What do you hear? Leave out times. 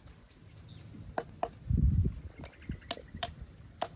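Knife blade chopping fish on a round wooden chopping block: sharp, irregular knocks, some single and some in quick runs, with a few heavier thuds.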